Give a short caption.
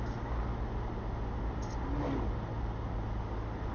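Wind buffeting the microphone in an open-top Ferrari convertible driving at road speed: a loud, steady low rumble of wind and road noise.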